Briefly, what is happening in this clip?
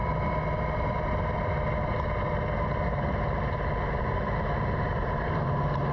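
Motorcycle engine running at steady cruising speed, heard over heavy wind noise on the bike-mounted microphone; the low drone shifts slightly in pitch a couple of times.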